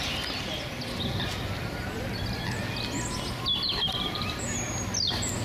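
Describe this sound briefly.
Small songbirds chirping.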